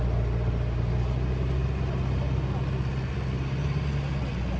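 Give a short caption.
Tractor engine running steadily while it tills a wet field.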